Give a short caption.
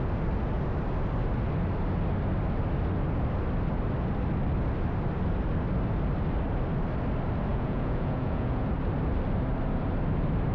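Steady, heavy wind buffeting and tyre roar from a Ferrari GTC4Lusso cruising at road speed, picked up by a microphone mounted outside the car, with the engine's drone faintly audible beneath it.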